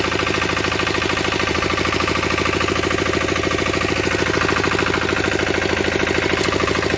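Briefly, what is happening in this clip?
Goldoni Export two-wheel tractor's Lombardini LDA 96 single-cylinder air-cooled diesel idling steadily.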